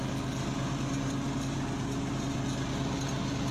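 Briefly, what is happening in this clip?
A 30-inch walk-behind lawn mower's engine running steadily at full speed while it cuts grass and mulches leaves.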